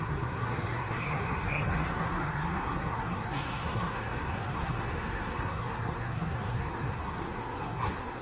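Tobu 6050 series electric train standing at a station with its onboard equipment running: a steady low hum. A hiss in the upper range picks up about three seconds in, and a single short click comes near the end.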